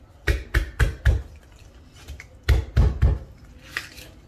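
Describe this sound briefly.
Kitchen knife chopping through a mackerel behind the head and striking a glass cutting board: a quick run of four sharp knocks.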